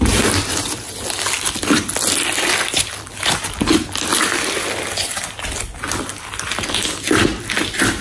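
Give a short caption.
A large mass of glossy slime being squeezed, folded and pressed by hand, giving wet squelches with irregular sharp clicks and pops.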